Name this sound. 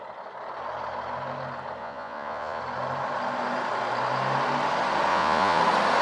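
diesel truck engine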